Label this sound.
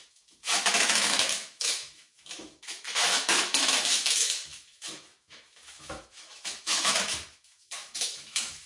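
duct tape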